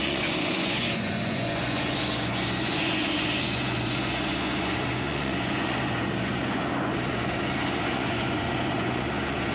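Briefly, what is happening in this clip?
Mitsubishi 4DR5 four-cylinder diesel engine running steadily at speed in an open flatboat, with water rushing along the hull.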